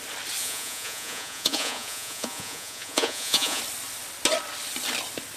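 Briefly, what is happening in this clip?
Metal spatula stirring and scraping meat in a sizzling steel wok. Several sharp clanks ring out as the spatula strikes the wok.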